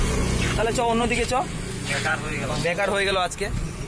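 A motor vehicle's engine hum from a passing car on the road, low and steady, fading out about two seconds in, under people talking.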